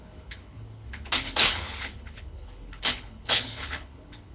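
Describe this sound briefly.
Cordless impact wrench run in about two dozen short bursts, spaced irregularly, as it loosens and spins out bolts on a Ford AOD/4R70W automatic transmission case during teardown.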